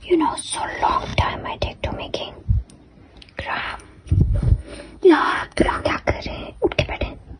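Whispered speech in several short bursts, with a few faint clicks between them.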